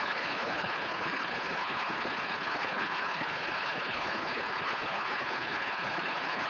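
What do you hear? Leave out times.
Loud, steady rush of wind buffeting the microphone, mixed with the biplane's engine running in flight.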